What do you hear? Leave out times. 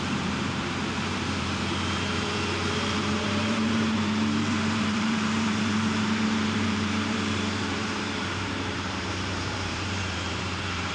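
Diesel engine of a wheel loader running.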